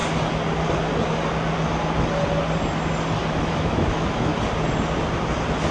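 Steady factory-floor noise of a car assembly line: an even wash of machinery and air-handling noise with a constant low hum, and a few faint clicks.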